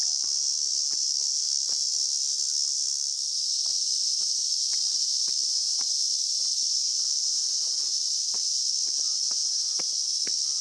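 A chorus of cicadas droning steadily at a high pitch, with light footsteps on stone steps ticking every second or so beneath it.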